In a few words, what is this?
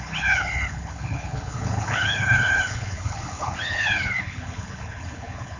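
kitten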